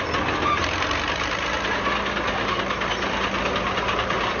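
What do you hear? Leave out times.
Vintage Caterpillar diesel crawler tractors running steadily as they drive slowly past.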